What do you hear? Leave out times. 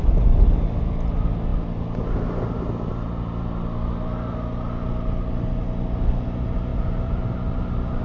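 Yamaha Tracer 9 GT's three-cylinder engine running steadily at cruising speed, with road and wind noise.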